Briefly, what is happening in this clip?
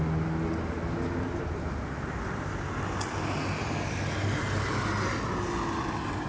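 Road traffic.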